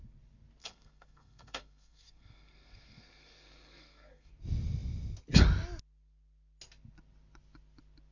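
A person's breathy sigh close to the microphone about four and a half seconds in, after a few faint clicks. The sound then cuts off abruptly to dead silence for about a second.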